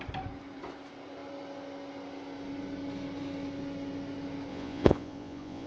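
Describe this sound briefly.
Small extractor-type fan motor running with a steady hum and airy whoosh.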